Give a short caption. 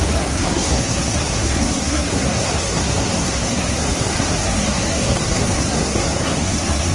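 Athirappilly waterfall in full flow: a steady, loud rushing of falling water with a heavy low rumble underneath.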